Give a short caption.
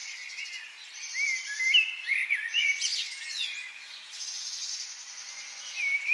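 Several songbirds singing and calling together, short chirps and whistled phrases overlapping throughout.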